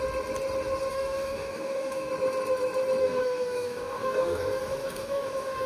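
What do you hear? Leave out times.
Winch motor running under load, pulling the stuck Suburban through a snatch block.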